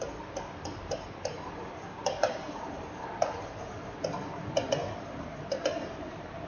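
Scattered, irregularly spaced clicks and taps of a stylus tip striking a writing tablet as words are handwritten stroke by stroke.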